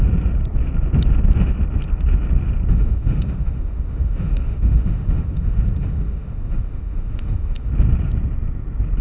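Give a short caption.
Strong storm wind buffeting the microphone in uneven gusts, a heavy low rumble.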